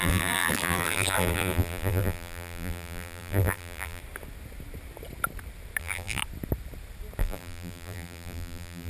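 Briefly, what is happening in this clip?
Water splashing and handling noise on a GoPro's waterproof housing as it is dipped into a river.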